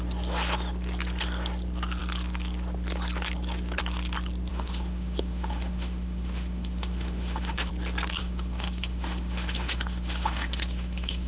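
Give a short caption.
A person chewing and crunching crispy-coated fried chicken: a string of small, irregular crunches and moist clicks.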